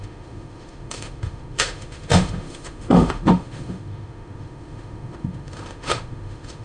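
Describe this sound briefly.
Trading-card packaging being handled.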